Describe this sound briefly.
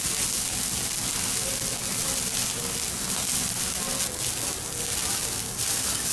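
Striploin steak sizzling on a hot steel teppanyaki griddle.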